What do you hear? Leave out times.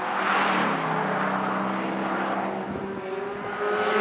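Sports cars, among them an Audi R8 and a Ferrari 360 Spider, accelerating hard past one after another. Their engine notes drop sharply in pitch several times as they go by, with two loud swells of rushing noise as they pass close.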